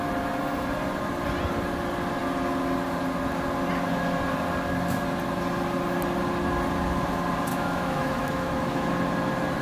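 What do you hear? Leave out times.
Enterprise amusement ride running, its drive machinery giving a steady mechanical hum made of several held tones.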